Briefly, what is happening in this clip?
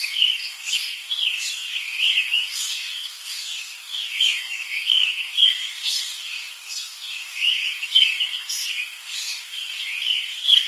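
Songbirds chirping and singing in a steady stream of short, high calls.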